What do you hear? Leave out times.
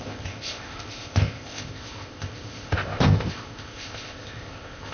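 A person being thrown and landing in breakfalls on a padded aikido mat.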